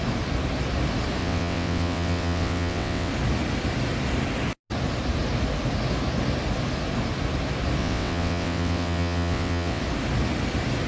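Large waterfall plunging into its pool: a steady, even rush of falling water. It drops out for a split second about four and a half seconds in.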